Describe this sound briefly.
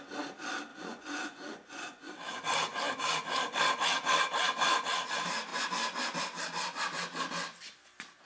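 Hand saw cutting into a hardwood block with rapid back-and-forth strokes in several runs, broken by brief pauses. The cuts are the kerfs for the knuckles of a replacement wooden hinge.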